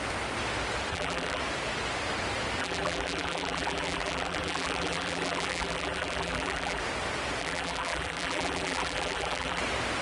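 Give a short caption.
Steady rushing of sea surf, swelling and easing gently now and then.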